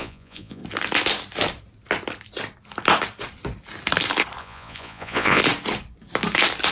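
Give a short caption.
Pink DIY clay slime, soft clay mixed into a glossy slime base, being stretched, folded and pressed by hand. It gives irregular bursts of sticky crackling and tearing noise with sharp little clicks.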